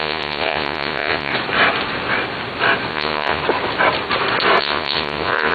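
Yellow Labrador panting, short breathy puffs about twice a second, louder near the end as it comes right up close.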